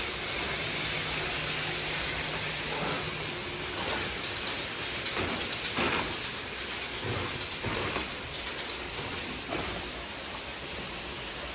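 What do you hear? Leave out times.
Sonny's conveyorized tunnel car wash running.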